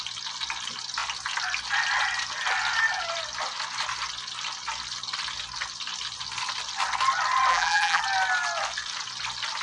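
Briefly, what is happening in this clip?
Breaded fish fillet deep-frying in a pan of hot oil: a steady crackling sizzle with many small pops.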